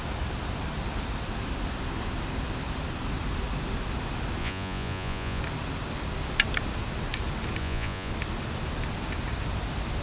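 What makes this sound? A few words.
background noise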